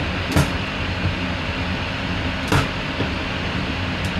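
Knife point punching and cutting into the wrapping around a baseball bat: two sharp snaps about two seconds apart, with a fainter tick near the end, over a faint steady hum.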